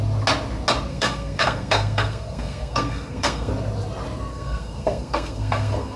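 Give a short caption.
A spoon stirring sautéing vegetables in a metal saucepan, knocking and scraping against the pan in a dozen or so irregular sharp clicks.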